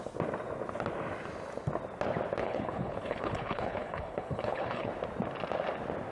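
Many distant fireworks going off across a town at once: an irregular, continuous patter of bangs and pops, with a few sharper reports standing out.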